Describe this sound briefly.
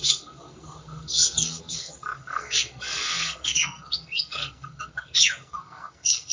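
Small birds chirping: many short, quick, falling calls overlapping one another throughout, over a low steady hum.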